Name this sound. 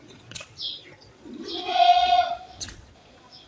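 animal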